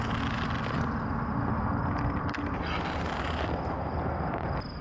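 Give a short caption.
A baitcasting rod and reel cast.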